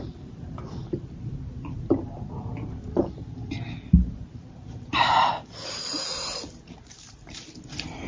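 Gulps as juice is drunk from a glass, then the glass set down on the table with a thump about four seconds in, followed by a loud breathy exhale after drinking.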